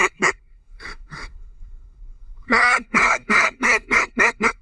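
Mallard duck call blown in fast runs of raspy quacks: a couple just after the start, two softer ones about a second in, then a loud run of about eight.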